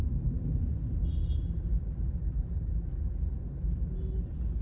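Steady low road and engine rumble inside the cabin of a moving Toyota Innova Crysta.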